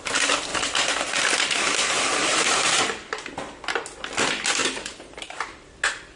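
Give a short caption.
Sharp plastic clicks and snaps of a toy dart pistol being handled, cocked and fired, with the clatter of paper cups and empty cans knocked over and rattling on a tiled floor.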